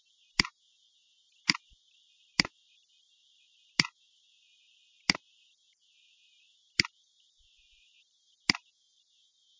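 Computer mouse clicks: eight sharp single clicks at uneven intervals, over a faint steady hiss.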